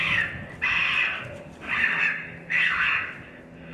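Raccoon call giving harsh, squalling cries of about half a second each, roughly once a second, imitating a raccoon in a fight or in distress to lure raccoons in.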